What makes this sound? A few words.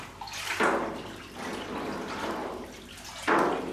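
stirred liquid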